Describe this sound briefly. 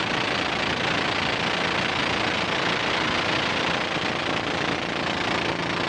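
Small inboard engine of a flat boat running steadily under way, with a fast knocking beat, over the rush of water churned past the hull.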